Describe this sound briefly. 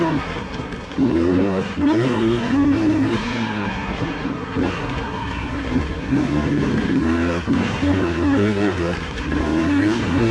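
Two-stroke Beta dirt bike engine being ridden hard on a trail, revving up and down again and again with the throttle.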